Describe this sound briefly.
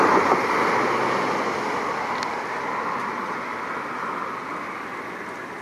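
Road traffic going past.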